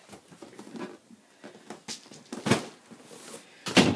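Handling noises: scattered light rustles and knocks, with two louder thumps, one near the middle and one just before the end.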